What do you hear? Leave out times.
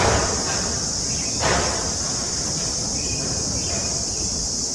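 Steady high-pitched chorus of insects, unbroken throughout, with a few faint soft taps and rustles scattered through it.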